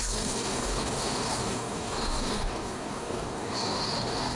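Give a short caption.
Fatty pork cooking liquid pouring off from a stainless steel pot into a metal colander, a light steady trickle.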